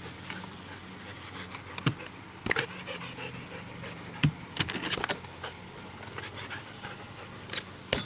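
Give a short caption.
Dog panting as it plays at a tetherball, with scattered sharp knocks and clicks as the ball is batted and bitten.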